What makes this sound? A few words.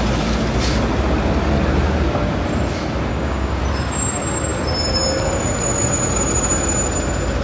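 bus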